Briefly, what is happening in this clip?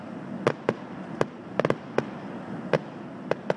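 Fireworks display: rapid, dense popping and crackling of aerial bursts over a continuous noisy background.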